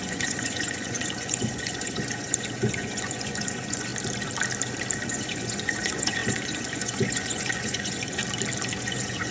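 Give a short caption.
Aquarium air bubbler and filter running: a steady stream of bubbles trickling and popping at the water surface, with many tiny crackling pops.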